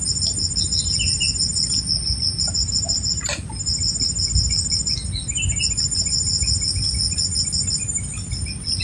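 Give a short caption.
Crickets and other insects chirping.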